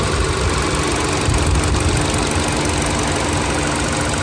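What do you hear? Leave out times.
The 1.4-litre four-cylinder petrol engine of a 2018 Hyundai Accent idling steadily, heard close up over the open engine bay.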